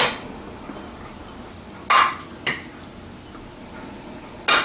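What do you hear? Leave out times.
A serving spoon clinking and scraping against a glass baking dish and small serving bowls as pasta salad is dished out.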